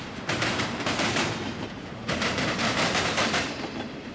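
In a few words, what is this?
freight train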